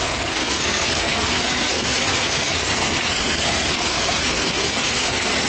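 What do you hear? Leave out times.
Steady, gentle rain falling: an even hiss with many small, scattered drop ticks.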